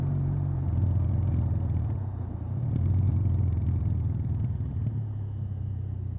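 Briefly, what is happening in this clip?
Kawasaki W800's air-cooled parallel-twin engine through its stock exhaust, running steadily at cruising speed under the rider.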